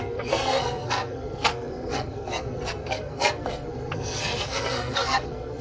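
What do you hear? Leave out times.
Metal spatula scraping and pushing dry gram flour (besan) around a pan as it is dry-roasted.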